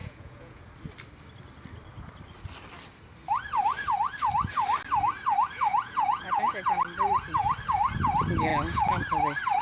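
Emergency vehicle siren in a fast yelp, its pitch sweeping up and down about four times a second. It starts suddenly about three and a half seconds in, loud against the quieter street before it.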